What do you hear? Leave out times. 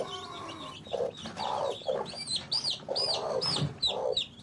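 Newly hatched chicks peeping rapidly and high-pitched over the low clucking of broody hens.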